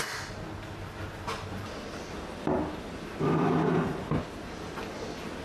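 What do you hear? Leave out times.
Kitchenware being handled.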